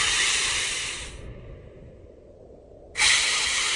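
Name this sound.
hiss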